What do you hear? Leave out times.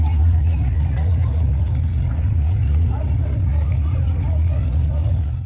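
Deep, steady engine hum from a large high-speed catamaran ferry moored at the pier.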